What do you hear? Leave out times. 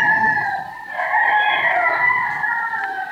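A rooster crowing.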